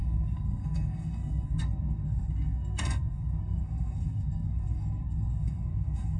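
Steady low rumble inside a passenger train carriage, with faint clicks and one sharper click about halfway through; it cuts off abruptly near the end.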